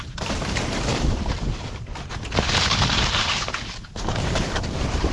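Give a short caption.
Wind buffeting the camera microphone as telemark skis carve turns on snow, the scraping hiss of the edges coming in three surges, one per turn.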